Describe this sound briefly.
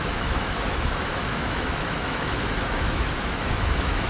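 Pistyll Rhaeadr waterfall: a steady rush of water falling and crashing into the pool below, with a deep rumble underneath.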